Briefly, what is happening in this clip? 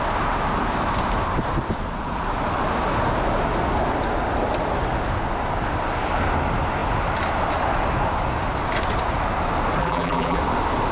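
Steady city street traffic heard from a moving bicycle, with wind rushing over the microphone.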